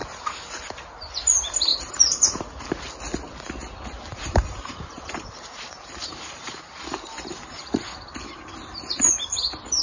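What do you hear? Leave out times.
Small birds singing in short, high chirping phrases, several times over.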